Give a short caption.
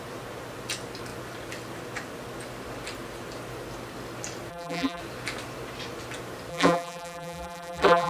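Scattered sharp clicks and knocks from someone eating at a table.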